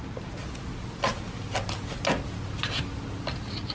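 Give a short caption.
A few soft taps and scratchy rustles.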